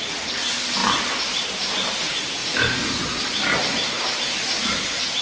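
Domestic pigs in a pen grunting now and then: about four short grunts, a second or so apart.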